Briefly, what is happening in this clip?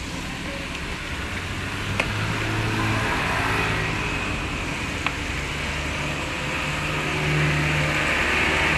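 Chicken pieces deep-frying in hot oil in a wok, a steady sizzle over a constant low background rumble.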